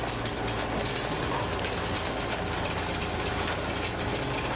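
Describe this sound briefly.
Concrete pump truck running steadily during a foundation pour, with workers' rakes and tools working the wet concrete.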